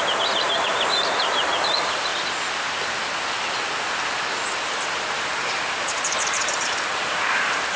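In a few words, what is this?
engine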